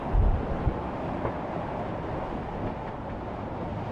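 Steady rush of wind and breaking seas aboard a sailing catamaran pushing upwind through rough water, with a couple of low thumps in the first second.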